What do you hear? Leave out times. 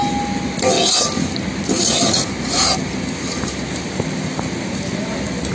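Metal spatula scraping and scooping fried mutton liver around a kadai, in short scrapes that come in clusters, over a steady low sizzle.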